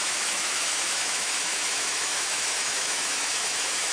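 Artificial waterfall pouring into a swimming pool: a loud, steady rush of falling water.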